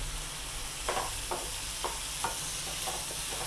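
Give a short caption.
Diced vegetables sizzling in oil in a kadai, with a steady hiss.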